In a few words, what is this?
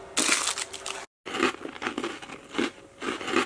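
rice cracker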